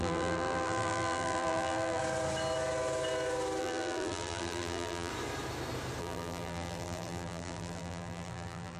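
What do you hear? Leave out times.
Union Pacific diesel locomotive hauling a doublestack container train past at speed.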